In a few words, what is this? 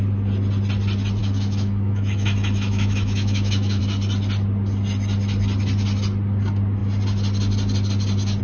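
paper rubbing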